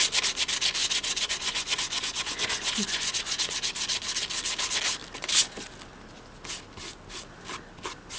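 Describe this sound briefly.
Sandpaper rubbing fast back and forth over soft filler on a doll's head, smoothing it down.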